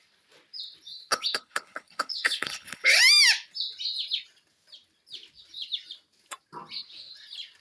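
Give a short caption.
Indian ringneck parakeet chattering in soft, high chirps.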